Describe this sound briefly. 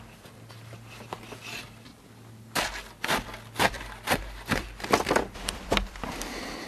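Dry wooden poles knocking and scraping against each other as they are stood up and leaned together, in irregular clusters of sharp knocks.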